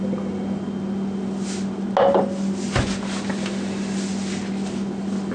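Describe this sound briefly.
A drinking glass set down on a granite countertop.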